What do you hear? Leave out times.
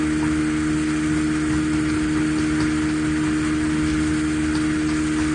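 Steady electrical hum with a constant tone over faint hiss, the recording's background noise.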